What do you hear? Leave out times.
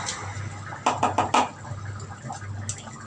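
A spoon tapping against the rim of a container to knock off tinned tomato paste.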